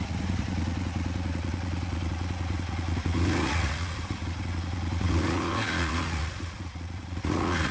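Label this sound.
motorcycle exhaust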